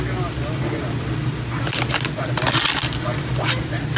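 Handling of Pokémon trading cards and a foil booster-pack wrapper: short dry clicks and rustles, one sharp snap about two seconds in and a quick cluster near three seconds, over a faint low hum.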